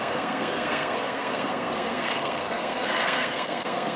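Small handheld gas torch burning with a steady hiss as its flame heats wax in a metal spoon.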